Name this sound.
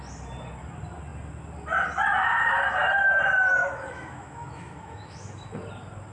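rooster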